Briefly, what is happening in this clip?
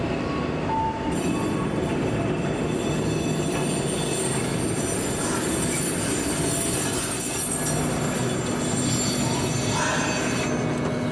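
Fukui Railway tram approaching and passing close by on street track, running with a rumble and a high-pitched squeal from the wheels on the rails.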